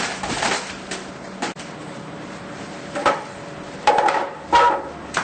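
A series of sharp knocks and thumps, several seconds apart, with the two loudest near the end ringing briefly.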